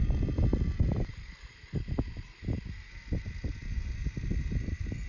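High, slightly wavering whine starting about half a second in: the motor of a cardboard RC Toyota FJ Cruiser's built-in hydraulic lift, running as it extends its support legs and raises the model. Under it are irregular low rumbles and knocks.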